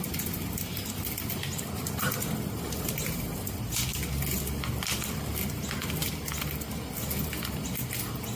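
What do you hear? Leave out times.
Budgerigars pecking at a millet spray and cracking the seeds: a faint, irregular run of small sharp clicks.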